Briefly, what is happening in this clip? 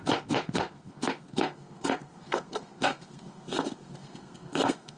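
Chef's knife dicing a red onion on a cutting board: a long, irregular run of quick sharp taps as the blade hits the board.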